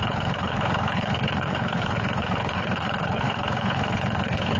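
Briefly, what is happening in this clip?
A tractor engine running steadily.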